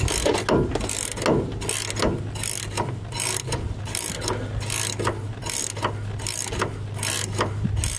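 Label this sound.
wrench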